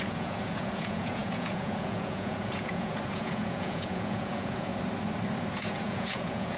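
Cardstock photo mats and vellum overlays in a paper scrapbook album being handled: light rustles and about a dozen short, sharp clicks and taps of paper and fingernails on card, scattered irregularly over a steady low background hum.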